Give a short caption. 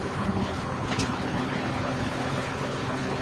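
A heavy vehicle's engine running steadily at idle.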